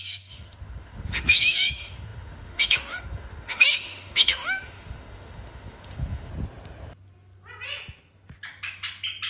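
Rose-ringed (Indian ringneck) parakeet calling: a run of short squawks about a second apart, each dipping and rising in pitch, then a quicker cluster of chattering calls in the last two seconds.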